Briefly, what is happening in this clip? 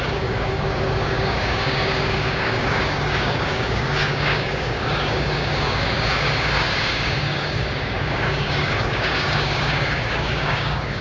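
Airbus A330-200 taxiing past, its twin jet engines at low taxi power: a steady engine whine with a few held tones over a deep rumble.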